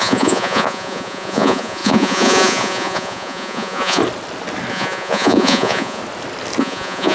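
Black plastic spoon stirring cooked pilaf in a multicooker's bowl: irregular short knocks and scrapes of the spoon against the bowl, with the soft squish of the rice being turned.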